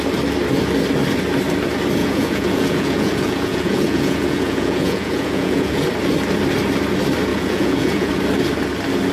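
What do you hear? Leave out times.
Vitamix blender motor running steadily, blending soaked sea moss and water into a thick gel.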